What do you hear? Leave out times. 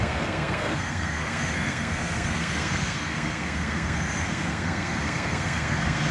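Business-jet turbofan engines running at an airfield: a steady rushing jet noise as a jet comes in to land.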